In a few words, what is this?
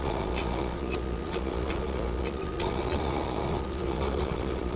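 potato peeling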